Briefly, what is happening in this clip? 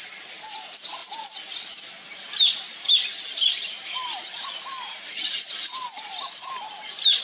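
Saffron finch singing.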